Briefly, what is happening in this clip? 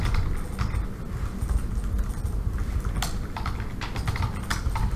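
Typing on a laptop keyboard: irregular runs of light key clicks.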